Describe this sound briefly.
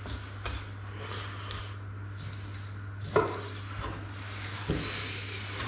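A boning knife cutting and knocking against a cutting board as pork shoulder meat is trimmed of sinew.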